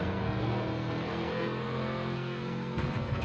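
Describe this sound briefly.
Pulling-tractor diesel engines: an International tractor's engine winding down.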